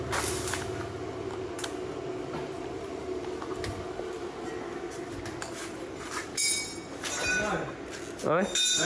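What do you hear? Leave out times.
A steady mechanical hum with scattered light metallic clinks of tools being handled.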